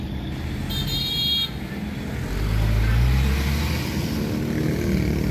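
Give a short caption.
Vehicle engine running with road noise heard from inside the cabin while driving.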